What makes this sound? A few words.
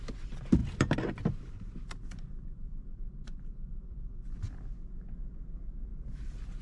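car interior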